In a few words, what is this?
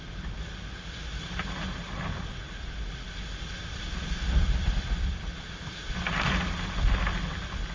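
wind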